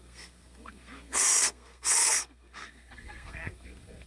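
Two short, loud breaths close to the microphone, about half a second apart, over a low steady rumble.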